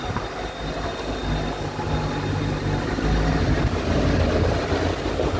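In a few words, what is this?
vehicle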